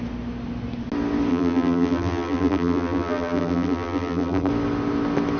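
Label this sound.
machine hum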